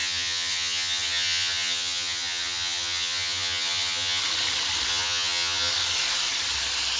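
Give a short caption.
A whole sea fish frying in hot oil in a wok.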